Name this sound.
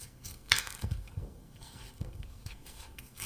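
grater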